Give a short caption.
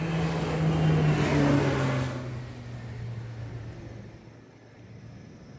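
Crop-dusting airplane's propeller engine making a low pass overhead.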